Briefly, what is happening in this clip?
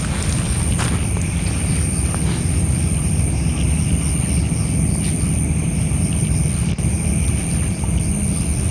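Footsteps crunching and rustling through dry leaf litter and undergrowth, with scattered clicks and brushing, over a steady high-pitched drone.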